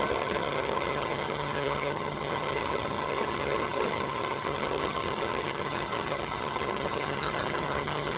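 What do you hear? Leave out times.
Electric disc grain mill grinding dry corn kernels into meal.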